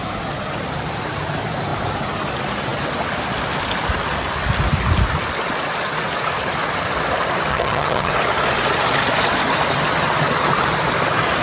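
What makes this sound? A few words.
creek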